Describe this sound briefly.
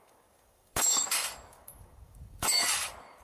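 Six pistol shots from a 9mm Taurus PT709 Slim, each met at once by the clang and ring of an 8-inch steel plate being hit and knocked down.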